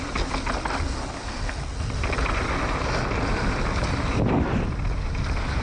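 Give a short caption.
Santa Cruz Nomad mountain bike descending fast on a dirt trail: steady wind noise on the action camera's microphone over knobby tyres rolling on dirt and leaves.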